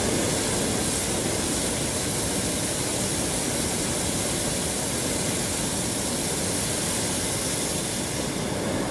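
Hot air balloon's propane burner firing in one long, loud, steady burn, switched on with a click just after the start and cut off suddenly near the end.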